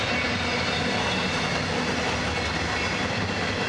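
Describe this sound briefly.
Double-stack intermodal well cars rolling past, with a steady, loud noise of steel wheels running on the rails.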